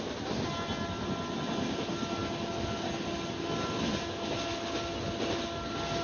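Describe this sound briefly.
Express train running at speed through a station, heard from on board: a loud rush of wheels clattering over the rails.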